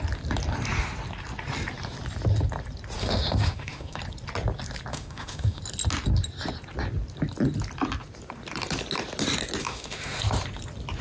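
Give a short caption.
Kittens eating dry kibble: many small, irregular crunches and clicks of chewing.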